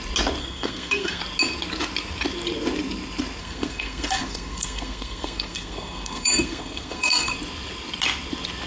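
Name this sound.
cutlery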